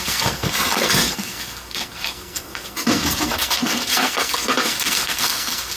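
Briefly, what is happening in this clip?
Plastic bubble wrap and air-cushion packaging crinkling and rustling as it is handled and unwrapped, with packing tape being peeled off.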